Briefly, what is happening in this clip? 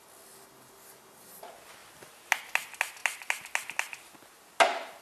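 Hands handling small wooden trim pieces.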